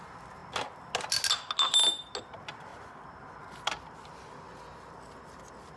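Metal clicks and clinks of a ratchet wrench and its filter-housing adapter being handled and pulled off the oil filter housing: a quick run of sharp, briefly ringing clinks about half a second in, and one more click about three and a half seconds in.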